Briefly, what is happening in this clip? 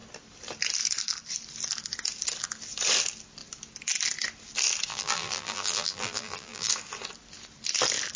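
Dry, hard soap curls crunching, cracking and snapping as a hand crushes them, in spells of dense crackling with short quieter gaps between them.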